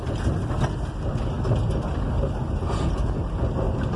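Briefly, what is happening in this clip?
Ford 360 big-block V8 running steadily, heard from inside the cab of a 1967 Ford truck.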